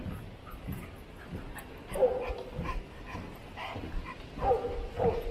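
A dog giving short, high whines: once about one and a half seconds in and twice near the end.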